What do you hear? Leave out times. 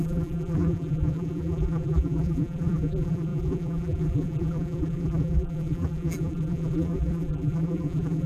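Steady low rumble of a vehicle idling, heard from inside the cab.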